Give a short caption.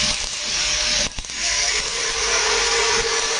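MIG welder's arc crackling and hissing while welding a sheet-steel car body panel.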